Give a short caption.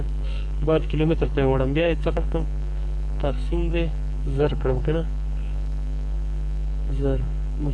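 A man speaking in short phrases over a steady electrical mains hum with many overtones that runs under everything.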